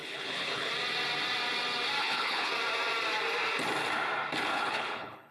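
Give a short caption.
Ryobi cordless driver running a screw up through a plywood sled base into a pine fence: a few handling clicks.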